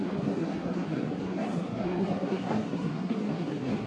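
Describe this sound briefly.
R32 subway train running at steady speed, heard from inside the car: continuous wheel-on-rail running noise with scattered clatter over the rail joints.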